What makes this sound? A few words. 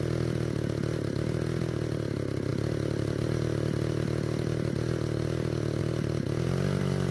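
chainsaw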